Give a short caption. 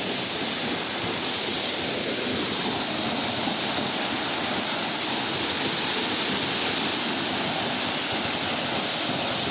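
Steady rushing of a waterfall plunging into a shallow rocky pool, with the stream running from it over stones.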